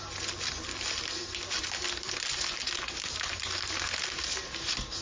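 Plastic crinkling and rustling as a trading card is handled in gloved hands with its plastic sleeve: a dense run of small crackles, busiest in the middle.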